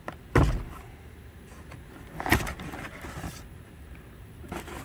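Cardboard packaging being handled inside a shipping carton: a dull thump about half a second in, a sharper knock near the middle, and a few softer knocks and rustles after.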